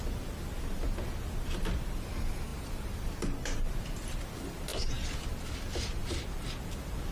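A few sharp, light clicks and taps of plastic as the diffuser plate and optical sheets of an LCD TV backlight are handled and laid into the frame, the loudest about three and a half and five seconds in.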